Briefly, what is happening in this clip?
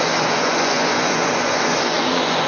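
ATR 72 turboprop engines (Pratt & Whitney Canada PW127) running at taxi power: a steady propeller drone with evenly pitched tones and a high turbine whine.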